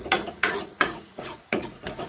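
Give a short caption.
Metal spoon scraping and stirring onions and spices frying in oil in a metal kadhai, a run of irregular scrapes against the pan.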